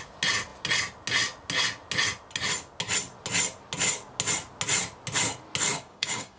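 Hand file scraping back and forth across a small metal drop arm clamped in a vice: about sixteen even strokes, roughly two and a half a second, stopping about six seconds in. A faint click follows a second later.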